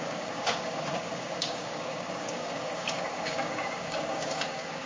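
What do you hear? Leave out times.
Water boiling steadily in a stainless steel saucepan, with about ten short plops scattered through as strips of burbot are dropped into it one at a time.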